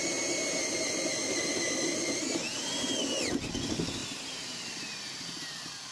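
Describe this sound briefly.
Black & Decker 1321 half-inch heavy-duty spade-handle drill (6-amp, triple gear reduction) boring a large hole in wood, its motor whining steadily under load.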